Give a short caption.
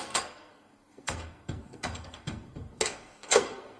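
Corbin Russwin ED5000S exit device being worked by hand: a run of metallic clicks and clunks from the push pad and latch bolt retracting and snapping out, in several clusters.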